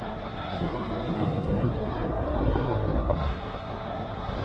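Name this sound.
wind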